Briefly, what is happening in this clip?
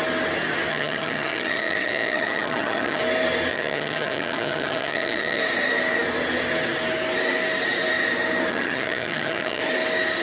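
Shark vacuum cleaner running steadily over carpet.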